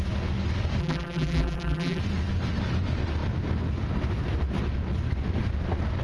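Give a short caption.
Freight train's covered hopper cars rolling past, a steady low rumble with wheels clattering over the rail.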